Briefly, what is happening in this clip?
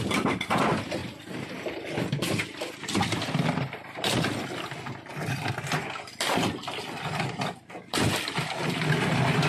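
Ice being broken up and stirred by hand in a plastic fish box of water, making repeated irregular cracking and clattering knocks over a steady rush of sloshing water.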